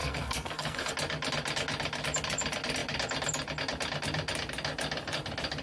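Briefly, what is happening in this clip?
Metal lathe running: a steady rapid gear clatter over a low hum.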